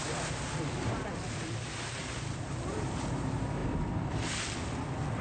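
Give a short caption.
Wind buffeting the microphone in gusts over the steady low hum of a boat's engine, with waves washing against the hull.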